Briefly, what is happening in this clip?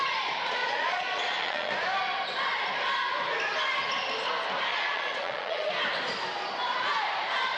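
A basketball bouncing on a hardwood gym floor during play, over steady crowd voices and shouts.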